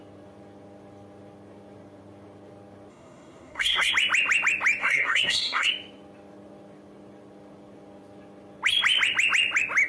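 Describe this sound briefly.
Female Asian fairy-bluebird calling.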